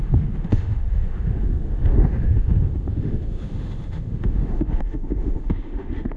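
Wind buffeting a hand-held action camera's microphone over the steady rumble of roller-ski wheels rolling on asphalt, with occasional sharp knocks.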